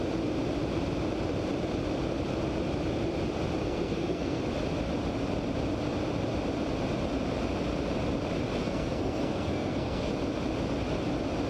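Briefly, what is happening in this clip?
The VL Viima II biplane's 160 hp Siemens-Halske Sh 14A seven-cylinder radial engine running steadily in flight, with a rush of airflow over the wingtip-mounted microphone.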